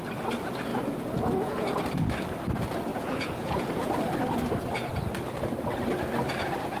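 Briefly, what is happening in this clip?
Domestic pigeons cooing, with scattered clicks and knocks among them.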